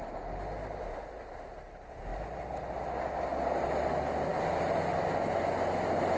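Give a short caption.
Subaru Forester driving through shallow lake water: the engine pulls steadily while water sloshes and sprays off the wheels and body.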